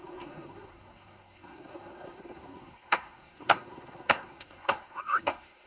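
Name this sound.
dog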